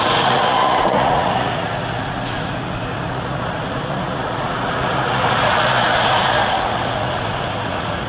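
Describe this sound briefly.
Steady engine and tyre noise of a vehicle driving at highway speed, heard from inside the cab. It swells louder a few times, and a low, even engine hum runs through the later part.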